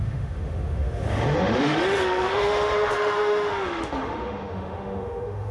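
A Ferrari engine revs up hard about a second in, holds high revs for about two seconds, then drops back toward idle.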